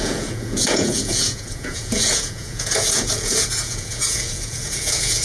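A sharp clack about half a second in as a steel ruler is laid down on a cutting mat, then light clicks and crackling as a thin vacuum-formed plastic wrap is handled and fitted around a cardboard body tube.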